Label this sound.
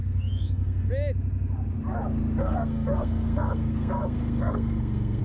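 vehicle engine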